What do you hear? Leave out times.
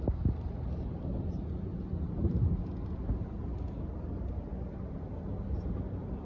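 Low rumble of a car's engine and road noise heard inside the cabin.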